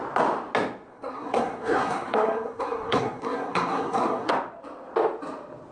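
Paintball exchange: about a dozen sharp cracks over six seconds, irregularly spaced, from paintball marker shots and paintballs striking the room's wooden walls.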